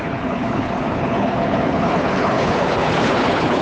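A lorry drives past on the road, its engine and tyre noise growing louder as it comes close near the end.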